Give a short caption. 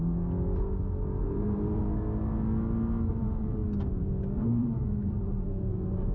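Ferrari Roma's twin-turbo V8 heard from inside the cabin, driven hard: the engine note climbs in pitch under acceleration and drops back sharply several times, with steady stretches between.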